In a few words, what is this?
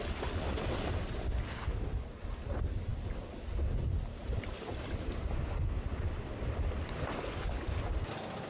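sailboat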